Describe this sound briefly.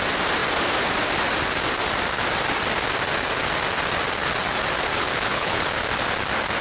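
Six ground firework fountains burning together.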